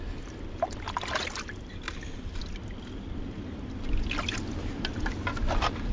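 Muddy water in a flooded privy pit sloshing and splashing as a gloved hand and a shovel stir through it, with irregular splashes and scrapes, busier in the last couple of seconds.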